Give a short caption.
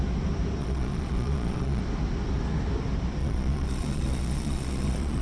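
Steady rumble of steel wheels on rail heard from inside a Bombardier bilevel cab car of a Sounder commuter train running at speed.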